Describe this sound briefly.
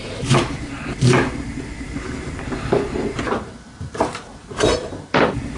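Kitchen knife chopping string beans on a wooden cutting board: about nine sharp knocks of the blade on the wood, spaced unevenly.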